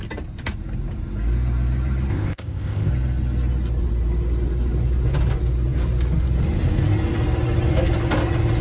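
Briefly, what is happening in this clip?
Chevy K20 pickup's 350 V8 engine, heard from inside the cab, revving and easing off as the plow truck drives into and pushes snow.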